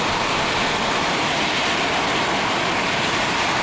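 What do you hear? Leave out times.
Large geothermal fumarole venting steam and gas very strongly: a loud, steady hiss like a factory boiler.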